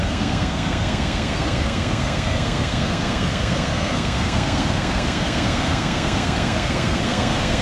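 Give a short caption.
Popo Agie Falls running at high snowmelt flow: a loud, steady rush of falling water.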